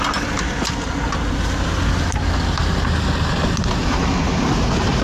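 Gloved hands handling and zip-tying fiber drop cables: scattered sharp clicks and rustles, the sharpest about two seconds in, over a steady low rumble that grows stronger about halfway through.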